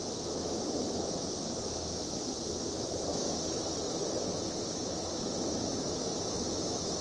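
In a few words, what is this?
cicadas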